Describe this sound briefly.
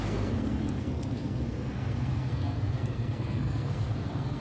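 Steady low rumble of road traffic engines.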